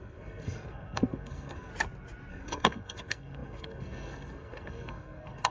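Irregular sharp clicks and knocks of hand tools and engine parts being handled, about a dozen in all, the loudest about two and a half seconds in.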